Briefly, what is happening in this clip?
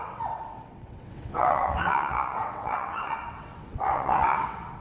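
Dogs barking in four quick runs of several barks each, with short pauses between the runs.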